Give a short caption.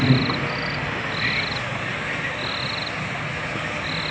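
A small animal calling.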